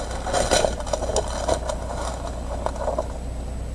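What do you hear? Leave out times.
Light rustling and crinkling of plastic-wrapped diamond painting canvases being handled and laid on a table.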